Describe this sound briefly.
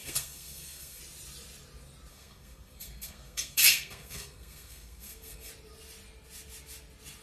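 Indoor household background.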